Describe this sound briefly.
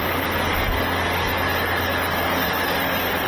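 Electric high-pressure washer running, its water jet hissing steadily against a car and concrete, with the low hum of the pump motor under it; the freshly repaired high-pressure pump is holding pressure.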